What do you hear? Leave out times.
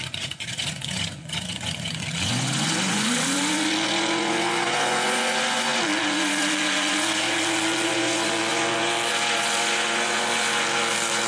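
A GMC mega mud truck's engine revving hard as it pushes through a mud pit.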